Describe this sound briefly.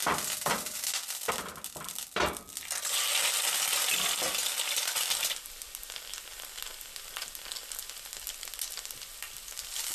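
Eggs sizzling in hot lard in a cast-iron skillet.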